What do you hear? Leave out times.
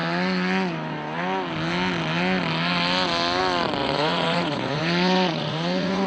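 Engine of a large radio-controlled aerobatic plane during extreme aerobatics.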